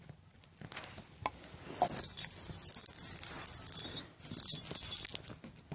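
Small bell jingling in quick rattling shakes: a burst of about two seconds, a short break, then another of about a second. A few light knocks come before it.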